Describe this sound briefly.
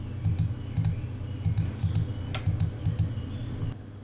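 Irregular light clicks and taps of a computer mouse and keyboard, over a steady low hum.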